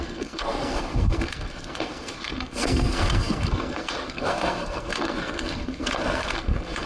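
Mountain bike rolling over a loose, rocky dirt track: a run of irregular clicks and rattles from the bike and the stones under the tyres, with a few dull low thumps.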